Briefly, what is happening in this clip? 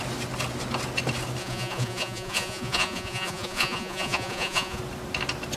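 Scattered light metallic clicks and taps of hand tools and a loosened oil-feed fitting being worked on a turbodiesel engine, over a faint steady hum.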